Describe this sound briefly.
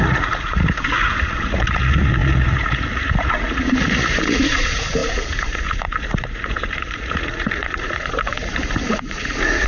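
Underwater sound picked up by a camera while snorkeling over a reef: muffled, uneven water movement.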